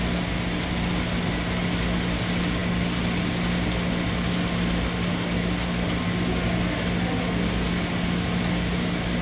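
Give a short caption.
Model train running on layout track: a steady rolling noise with a constant hum.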